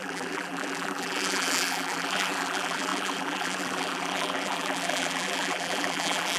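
Oxy-fuel torch flame hissing steadily as it heats a rivet set in the gate frame, getting louder about a second in.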